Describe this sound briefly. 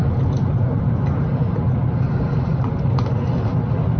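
Eating sounds: a spoon scraping and clicking in a small plastic cup, with quiet chewing, over a steady low hum.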